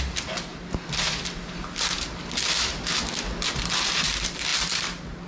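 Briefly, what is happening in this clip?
Parchment paper crinkling and rustling in a series of short bursts under hands pressing and patting sticky pie pastry flat on a counter.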